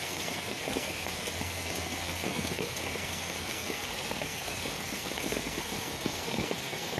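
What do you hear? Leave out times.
Steady rain falling on garden foliage and paving, a continuous hiss.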